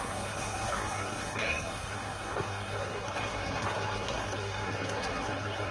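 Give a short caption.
Chicken curry bubbling as it simmers in a pot on a gas stove, over a steady low hum.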